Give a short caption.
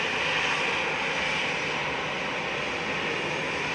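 Airliner engines running, a steady loud noise.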